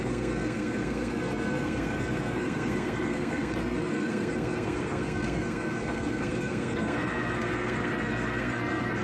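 Cincinnati Bickford radial arm drill running: a steady motor and gear hum with a high whine. About six and a half seconds in, a second, higher whine joins as the machine's controls are worked.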